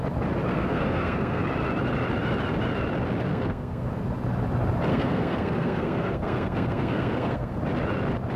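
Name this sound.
motorcycle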